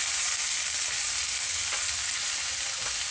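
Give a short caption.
Raw shrimp sizzling in hot oil in a frying pan, a strong hiss that comes up as they go in and eases slowly.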